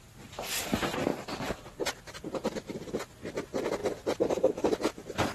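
Pen or marker scratching across pattern paper in irregular strokes, with rustling and small clicks, starting about half a second in.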